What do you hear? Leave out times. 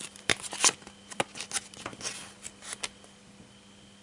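A folded paper collector's leaflet being unfolded by hand.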